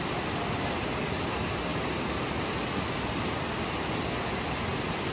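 Steady rushing of a waterfall, an even noise without pitch or rhythm, cutting off abruptly near the end.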